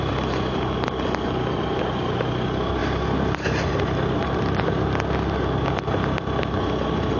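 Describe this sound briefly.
Motorcycle engine running at a steady speed while riding.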